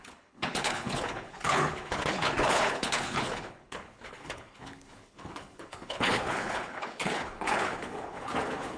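Sheet-metal roofing and dead branches being pulled and dragged by hand: rustling, scraping and rattling in uneven bursts, loudest about one and a half to two and a half seconds in and again in the last few seconds.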